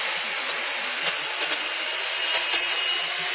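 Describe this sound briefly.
Boeing 747-8's four GEnx turbofan jet engines running on the runway: a steady jet hiss with a high whine, growing slightly louder.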